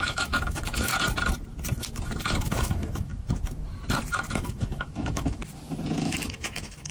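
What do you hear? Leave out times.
Zinc-plated steel nuts and bolts being handled and screwed together: many sharp metal clicks and clinks as the parts touch, with stretches of quick, fine scraping as the threads spin.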